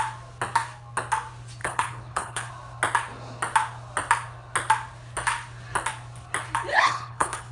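Table tennis rally: a plastic ping pong ball clicking off paddles and the table in a steady rhythm of about four hits a second. A short rising voice-like sound comes about six and a half seconds in.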